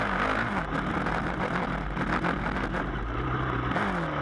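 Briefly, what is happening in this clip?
Yamaha dirt bike engine under throttle on an uphill trail climb, its pitch rising and falling over and over as the rider rolls on and off the gas and shifts.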